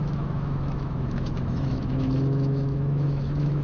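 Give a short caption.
Nissan 350Z's V6 engine driven hard, loud.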